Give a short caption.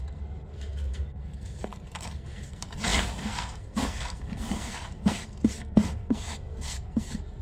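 Dry, crumbly sand-cement chunks and grit being crushed and rubbed between bare hands, heard as irregular clusters of short, crisp crunches and crackles over a steady low rumble.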